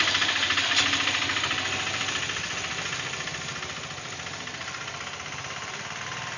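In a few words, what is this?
vehicle engine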